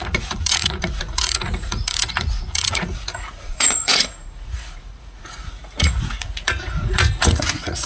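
Socket ratchet clicking in short runs as it turns a wheel nut off a Trabant 601 brake drum hub. Two sharper metallic clicks come about halfway through, then a short lull before the ratcheting resumes.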